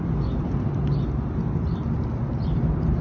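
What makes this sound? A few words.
motor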